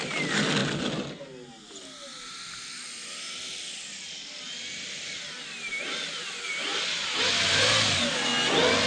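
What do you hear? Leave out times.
Brushless electric motor and 16x7 propeller of a large RC ski plane, throttled up and down as it taxis on snow.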